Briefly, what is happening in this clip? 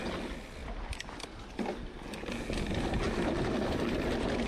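Pivot Switchblade mountain bike descending a dry dirt trail at speed: knobby tyres rolling and skidding over dirt and stones, the bike rattling with sharp knocks over bumps, and wind buffeting the action-camera microphone.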